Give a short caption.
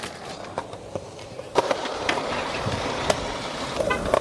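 Skateboard wheels rolling over rough concrete, with repeated sharp clacks as the board is popped and lands.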